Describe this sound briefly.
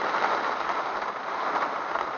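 Rain falling steadily on a stationary car's roof and windshield, heard from inside the cabin as an even, unbroken hiss.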